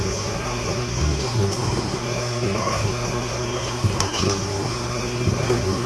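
Steady low electrical mains hum, with a few faint plastic clicks as a helmet camera mount is handled and its thumb screw loosened.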